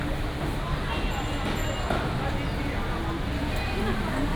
Ln., Guoqing Rd., Banqiao Dist. - Evening market
Evening market, Traffic sound, vendors peddling
Banqiao District, New Taipei City, Taiwan